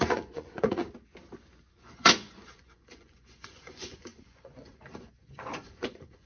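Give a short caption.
A 2003 Ford F-150's plastic air filter housing being worked into place by hand: hollow plastic knocks, rubbing and clicks as its tabs are pushed into the rubber grommets.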